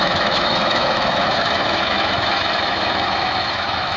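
IMT 577 tractor's diesel engine running under load as it drags a rear scraper blade through a heap of dung, getting a little fainter towards the end as the tractor moves away.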